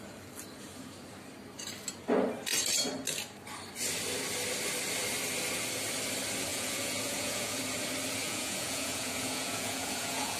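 A short clatter of steel kitchen utensils, a spoon knocking against steel bowls and plates, about two and a half seconds in, followed by a steady hiss of background noise.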